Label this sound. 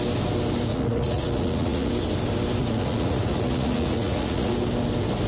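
spray gun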